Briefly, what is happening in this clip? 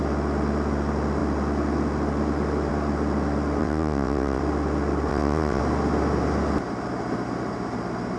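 Steady drone of a Van's RV-7A's piston engine and propeller heard inside the cockpit.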